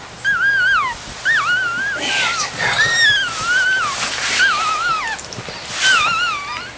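Mother Chihuahua whining: a run of short, high, wavering whines, about one a second, as she wants back up onto the bed with her puppies.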